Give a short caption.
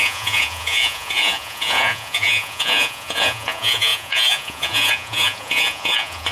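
Metal spoon scraping ground tomato sambal out of a clay cobek into a wok of hot oil, in quick repeated strokes, while the paste sizzles as it starts to fry.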